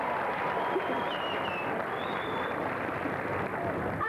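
Concert audience applauding and cheering, with a high whistle from the crowd around the middle.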